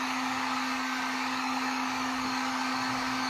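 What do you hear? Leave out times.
Electric heat gun running continuously on high, its fan giving a steady rush of air with a constant low hum and a thin high whine.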